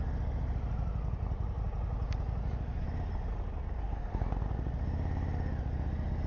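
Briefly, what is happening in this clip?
Indian Chieftain's V-twin engine pulling away and accelerating through the gears, with wind rushing past. After a low rumble.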